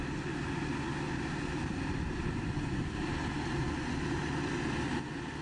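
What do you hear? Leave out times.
Massey Ferguson 4299 tractor's diesel engine running steadily under load as it pulls a 56-disc offset disc harrow through the soil.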